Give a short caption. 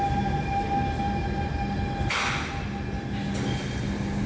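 SMRT North–South Line electric train in an underground station.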